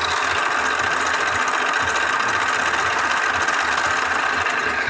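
Homemade mini lathe, powered by a second-hand sewing-machine motor, running steadily with a wooden dowel spinning in its three-jaw chuck: a loud, even whirring with a low hum underneath.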